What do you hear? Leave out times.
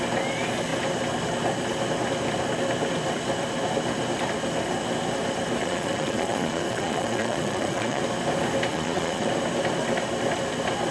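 Motorized potter's wheel running steadily, a constant hum while wet clay is thrown on it. Short high chirps come and go a few times.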